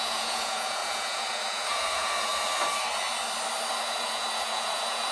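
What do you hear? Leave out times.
Wagner electric heat gun blowing hot air steadily: an even airy rush with a thin high whine, heating the aluminum panel at the dent to relax the metal for pulling.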